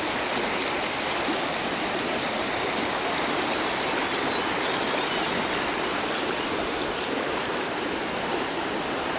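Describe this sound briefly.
Small woodland river flowing steadily, its water rushing and babbling over stones and shallow riffles.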